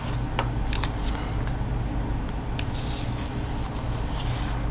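Paper pages of a printed comic book being handled and turned, with soft rustles and a few light ticks over a steady low hum.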